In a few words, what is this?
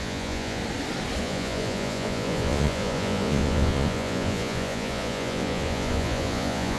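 ocean waves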